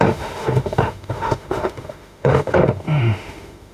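Handling noise: a plastic solar charge controller set down on a cardboard box and a paper instruction booklet picked up and opened, a string of light knocks and paper rustles, loudest about two and a half seconds in.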